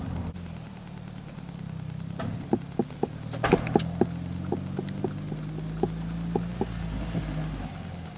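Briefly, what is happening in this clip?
Mercedes CLA250's turbocharged four-cylinder engine heard from inside the cabin, pulling through the gears.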